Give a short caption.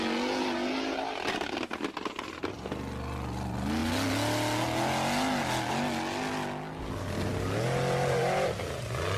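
Racing car engines revving and accelerating, their pitch rising and falling over and over as several cars speed by.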